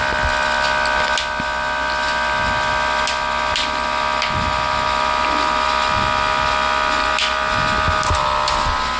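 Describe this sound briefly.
Electric vacuum pump of an automatic vacuum fresh box running steadily, pumping the air out of the sealed food container.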